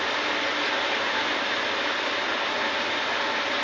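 Steady background hiss with no distinct events, in a pause between spoken sentences.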